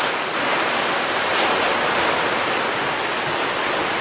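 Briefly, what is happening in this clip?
Storm-surge waves surging in and breaking against a stepped stone sea wall: a continuous wash of surf.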